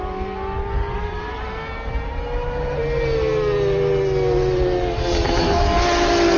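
1000 cc superbike racing motorcycle engines at high revs, the pitch climbing slowly and then dropping about two and a half seconds in; the sound grows louder toward the end as a bike comes closer.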